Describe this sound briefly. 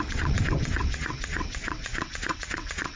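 3D-printed V-twin compressed-air engine running, its quick exhaust valves cracking out the air in a rapid, even train of sharp pops like a small engine.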